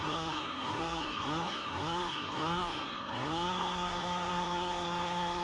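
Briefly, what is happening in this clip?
Zenoah G270RC two-stroke gasoline engine of an RC helicopter running on the ground. It holds a steady speed for about half the time.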